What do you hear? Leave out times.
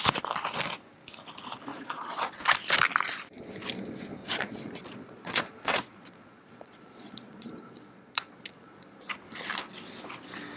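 Close-up paper and sticker handling.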